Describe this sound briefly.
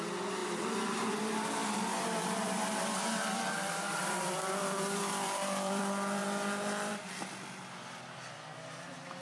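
Several racing cars' engines running hard on a circuit, held at high revs with the pitch wavering as they brake and accelerate.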